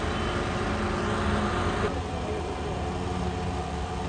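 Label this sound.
drone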